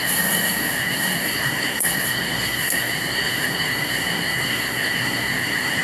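Steady chorus of night insects, crickets, trilling. Over it come a few sharp clicks, the loudest about two seconds in.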